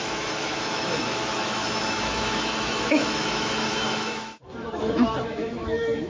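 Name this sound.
machine hum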